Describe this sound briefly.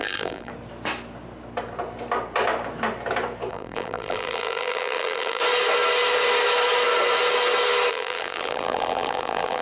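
A few knocks as a small metal piece is set on a metal-cutting bandsaw.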